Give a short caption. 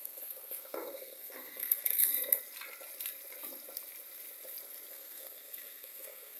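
Silicone spatula stirring and scraping chopped onions and green peppers frying in a non-stick pan, over a faint steady sizzle, with a few sharper knocks of the spatula against the pan.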